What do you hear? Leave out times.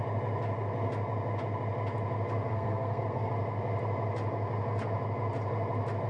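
Fishing boat's engine running steadily under way, a constant drone with a strong low hum, with water rushing along the hull.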